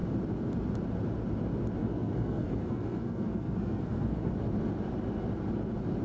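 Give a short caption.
Steady engine drone and tyre noise heard inside a vehicle's cab as it drives along a snow-covered road, with a constant low hum.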